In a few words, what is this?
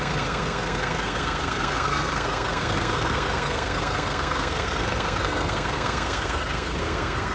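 truck engine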